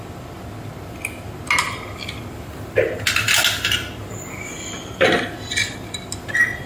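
Several small clicks and clinks of metal tools (soldering iron tip, tweezers) against the circuit board and bench, starting about one and a half seconds in with a denser cluster near the middle, over a faint steady hum, as the damaged bridge rectifier is being desoldered.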